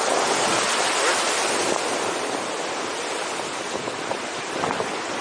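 Ocean waves breaking on a rocky shore: a steady wash of surf, with a faint click about two seconds in and another near five seconds.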